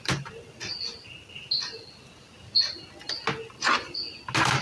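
Workbench handling noise: sharp clicks of multimeter probe tips on a car-stereo front-panel circuit board, then louder rustling and scraping as the board is moved and turned over near the end. Short high chirps recur about once a second in the background.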